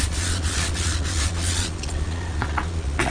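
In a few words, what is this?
pastel applicator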